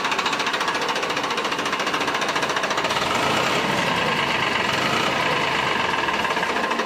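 Farmtrac 60 tractor's three-cylinder diesel engine running steadily at close range, with a fast, even knock of its firing.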